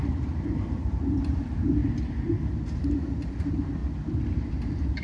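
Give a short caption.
Steady low rumble of microphone handling noise while a horse moves about a sand arena.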